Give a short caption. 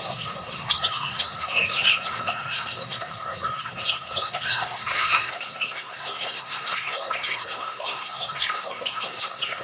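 Bulbuls in a small aviary chirping and calling, many short overlapping calls throughout, with a faint steady tone underneath.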